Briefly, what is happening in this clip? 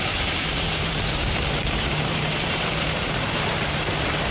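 Pork spareribs sizzling on a wire grill over an open wood fire: a steady hiss with a few small crackles from the burning wood.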